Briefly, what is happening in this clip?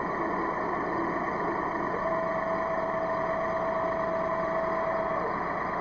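Tamiya full-option RC tank's sound unit playing a simulated tank engine idling steadily through its speaker.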